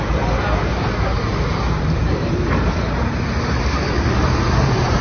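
Steady city street noise: a low traffic rumble with faint voices in it.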